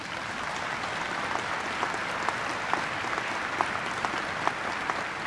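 Audience applauding: a steady spread of many hands clapping that starts at once and keeps going.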